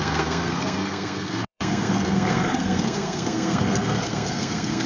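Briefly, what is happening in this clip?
UAZ Patriot's engine revving hard under load in deep mud, its pitch rising and falling several times.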